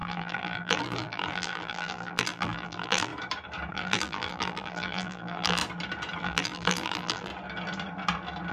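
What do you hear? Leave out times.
Many small balls rolling and clattering continuously along carved wooden tracks, knocking against the wooden walls and dropping into a wooden tray, with dense irregular clicks.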